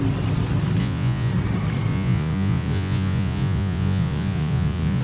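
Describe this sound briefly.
A steady low mechanical hum with a few faint ticks scattered through it.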